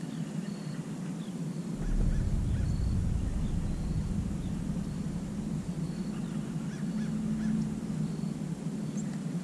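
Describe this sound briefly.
Distant geese honking now and then in short groups of calls over a steady low outdoor hum.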